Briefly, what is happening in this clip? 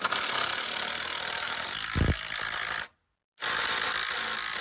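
Cordless DeWalt impact driver hammering an 8 mm masonry bolt through a timber upright into a concrete post. It runs in three bursts.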